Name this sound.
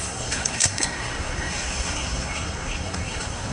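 fishing reel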